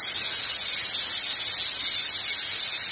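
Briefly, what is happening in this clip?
Pressure cooker venting steam under pressure.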